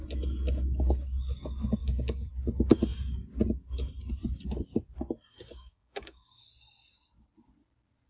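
Typing on a computer keyboard: a quick run of keystrokes for about five and a half seconds, then a few single clicks before it stops.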